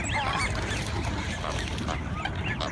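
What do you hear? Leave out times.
A flock of waterbirds at feeding time, gulls and ducks calling over one another in many short, overlapping, rising-and-falling calls, over a steady low rumble.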